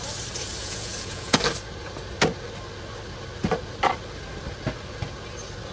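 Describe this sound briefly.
Kitchen food-prep sounds: sharp knocks and taps of a knife and cleaver on a wooden cutting board and of bowls being set down, scattered.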